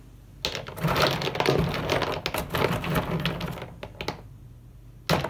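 In-shell walnuts clattering against each other in a cardboard box as a hand rummages through them: a dense run of clicks for about four seconds, then a sudden clatter near the end.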